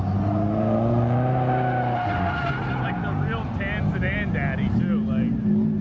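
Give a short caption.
A Chevrolet Corvette's V8 revving up and down again and again as the car drifts, its tyres squealing and smoking, in loud repeated throttle stabs.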